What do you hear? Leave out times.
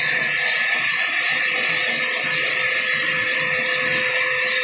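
Large sawmill band saw resawing a teak slab: a loud, steady high-pitched hiss with a steady tone beneath it.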